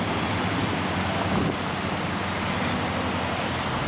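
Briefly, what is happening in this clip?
Steady road and traffic noise, an even rushing haze.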